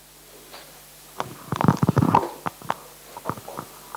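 Loud rustling and knocking close to a microphone, starting about one and a half seconds in, followed by a few scattered knocks: the sound of a microphone being handled.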